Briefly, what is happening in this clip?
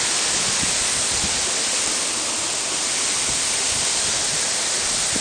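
Steady, even hiss of background noise with no engine running.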